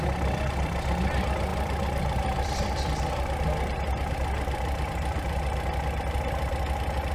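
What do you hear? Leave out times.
Antique farm tractor engine running steadily while hitched to a pulling sled.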